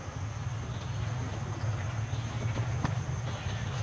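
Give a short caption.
Outdoor ambience: a steady, thin, high-pitched insect trill over a low rumble, with a few faint clicks.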